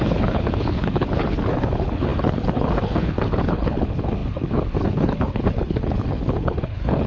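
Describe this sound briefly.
Wind buffeting the microphone of a camera riding on a moving motorcycle: a loud, steady low rumble that drowns out the engine.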